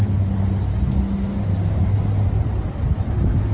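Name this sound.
car engine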